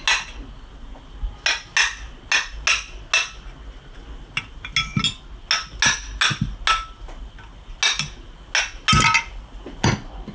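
About twenty sharp metallic taps and clinks at uneven intervals, each with a short ring. This is a hammer tapping on the crankcase of a Piaggio Si moped engine to work the stuck case halves apart.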